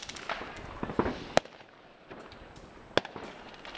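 Firecrackers and fireworks going off: sharp bangs, the two loudest about one and a half seconds in and near three seconds, among scattered smaller pops and crackles.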